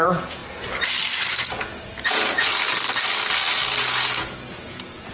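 Socket ratchet clicking in two runs, a short one about half a second in and a longer one of about two seconds: loosening the quarter-inch-headed clamp fastener that holds the choke cable on a Kohler Magnum 20 carburetor.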